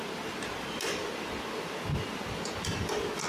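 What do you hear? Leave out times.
About five sharp clicks and taps from a screwdriver and a ceiling-mount bracket as the bracket is set onto a projector's underside and screwed down, over a steady background hiss.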